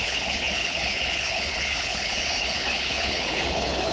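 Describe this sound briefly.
LNER InterCity 225 electric express, a rake of Mark 4 coaches, passing through at speed with a rush of steel wheels on rail and air.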